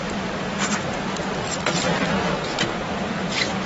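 Metal tongs setting hot wood coals onto a wire rack on top of a steel pot oven: scattered light clinks and taps of coal and tongs against metal.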